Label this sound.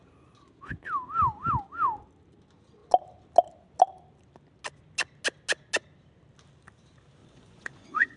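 parrot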